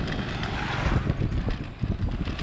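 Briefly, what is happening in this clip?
Wind rumbling on the microphone while riding an electric bicycle that is being pedalled with its battery flat.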